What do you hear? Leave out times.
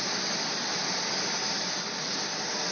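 Compressed-air gravity-feed spray gun hissing steadily as it sprays a coating.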